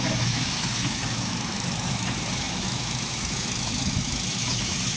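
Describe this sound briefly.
Miniature railway train running along its track, heard from an open passenger carriage: a steady low drone from the locomotive with the rumble and hiss of wheels on the rails.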